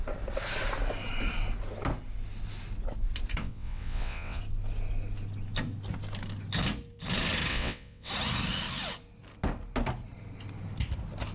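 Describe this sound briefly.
Handheld power tool running in many short bursts with brief pauses, backing out bolts from the sway bar under the front of the vehicle, with clicks and knocks between bursts.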